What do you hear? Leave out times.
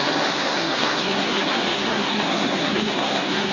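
Water rushing steadily through a pond's drain pipe and out along a shallow outflow channel as the pond is drained.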